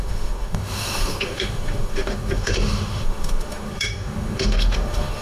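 Metal hand tools and bump-stop hardware clinking and clicking against the Jeep's rear suspension mount as the bump stop is fitted: several sharp, short clicks, the loudest a little past halfway, over a steady low rumble.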